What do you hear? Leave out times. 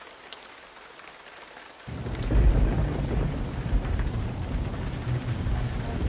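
Heavy rain pouring down.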